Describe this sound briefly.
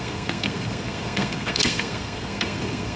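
Metal hand tools clinking and rattling as they are picked through in a steel toolbox drawer: irregular small clicks with a few louder clanks, over a faint steady hum.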